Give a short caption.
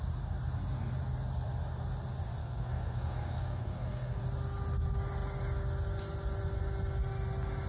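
Wind rumbling on the microphone under a steady high insect drone.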